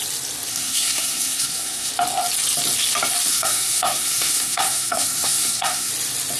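Green chilies and curry leaves sizzling in hot oil in a non-stick kadai, with a spatula stirring them and knocking against the pan about eight times from about one and a half seconds in.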